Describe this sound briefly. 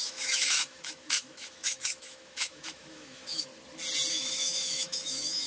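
Electric nail drill (e-file) with a safety bit grinding the surface of an artificial nail, a gritty rasping that comes in bursts. First there is one burst.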